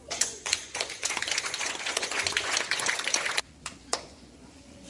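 Audience applauding: scattered claps build into steady applause that stops suddenly after about three and a half seconds, followed by a couple of lone claps.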